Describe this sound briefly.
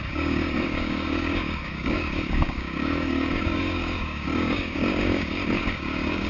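Yamaha YZ250F four-stroke single-cylinder dirt bike engine running under constantly changing throttle while riding rough trail, with chassis clatter and scraping.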